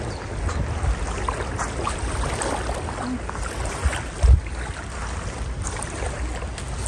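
Wind blowing on a phone microphone at a lake shore, with small waves lapping, and one stronger gust about four and a half seconds in.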